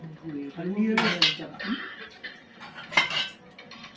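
A metal serving spoon clinking and scraping against a metal cooking pot as chicken is dished out, in short clattering strikes about a second in and again around three seconds.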